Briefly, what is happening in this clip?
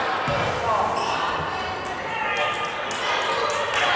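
A basketball being dribbled on a hardwood gym floor, with short bouncing thuds. Players and spectators call out and chatter, echoing in the large gym.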